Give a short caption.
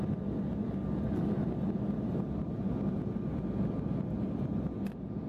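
Steady cabin noise of a jet airliner descending on approach, heard from a window seat: a low engine drone and airflow rush, with a faint steady whine over it.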